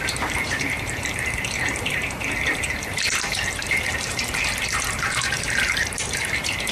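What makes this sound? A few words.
dripping oil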